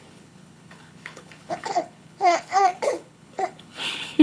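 Baby babbling: a handful of short, high-pitched coos and squeals that begin after a second or two of quiet.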